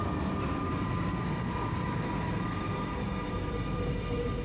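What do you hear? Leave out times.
Electric passenger trains rolling past: an SBB locomotive-hauled intercity and a Thurbo Stadler GTW railcar. Wheels on rail give a steady rumble.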